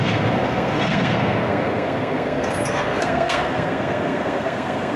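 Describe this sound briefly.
Autorack freight cars rolling past at speed, their wheels running steadily on the rails.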